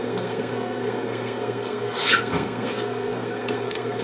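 Steady low electrical hum, with a brief soft hiss about halfway through and a sharp click near the end from the steel surgical instruments being handled as clamps go on.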